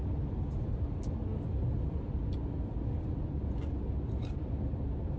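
Steady road and engine noise inside a moving car, a low even rumble.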